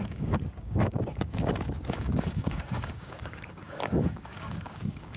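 Running footsteps on grass, with irregular thumps about two a second over a rough rumble of wind and handling on a moving camera.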